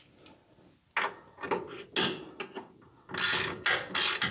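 Ratchet wrench clicking in short strokes as a shock-mount nut is tightened. The strokes come in a few brief spurts, then run longer and louder near the end.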